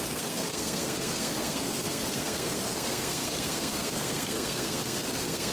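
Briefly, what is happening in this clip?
Very heavy rain pouring down onto paving and a water-covered street, a steady hiss.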